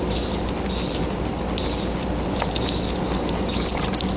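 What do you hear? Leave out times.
Baby gray squirrel gnawing an acorn held in its forepaws: small irregular clicks and cracks of teeth on the shell, over a steady low hum.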